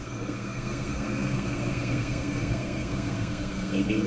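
Motor of a radio-controlled model seaplane running steadily as it comes in to land, growing a little louder about half a second in. It is heard played back through a computer's speakers.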